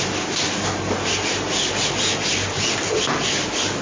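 A sponge whiteboard duster rubbing marker off a whiteboard in repeated strokes, about two a second. There is one sharper knock about three seconds in.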